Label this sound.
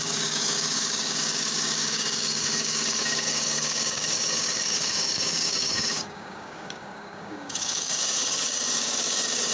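wood lathe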